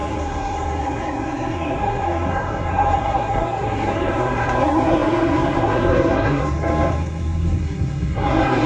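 Diesel freight locomotive's air horn blowing a long chord of several tones, with a break of about a second near the end before it sounds again, louder, over the low rumble of the approaching train.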